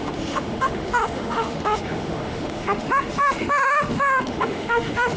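Young bulldog puppies whimpering and squealing in a string of short, high cries. The cries come thickest and loudest in the middle, a few of them with a wavering pitch, then thin out.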